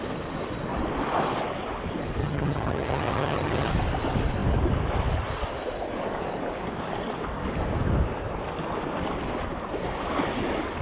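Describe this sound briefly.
Wind buffeting the microphone in gusts over the steady wash of sea waves against rocks.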